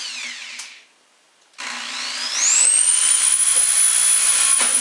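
Corded electric drill boring a small pilot hole in black steel stovepipe: a short burst, a brief stop, then the motor spins up to a high steady whine for about two seconds and winds down near the end.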